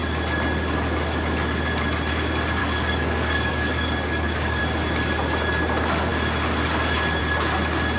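Newman PM-1600 high-speed planer matcher running with lumber feeding through: a loud, steady mechanical din with a constant high whine over a low hum.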